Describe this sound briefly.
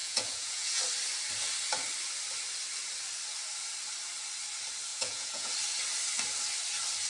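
Chopped onion and tomato sizzling in oil in a steel kadai, stirred with a steel spatula that scrapes and clicks against the pan now and then.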